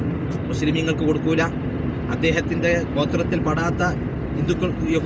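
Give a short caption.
Talking inside a moving car, over the steady low hum of the car's engine and road noise in the cabin.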